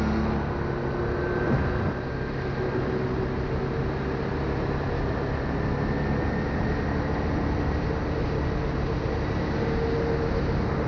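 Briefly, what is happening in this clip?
Linhai 500 ATV's single-cylinder four-stroke engine running while riding along.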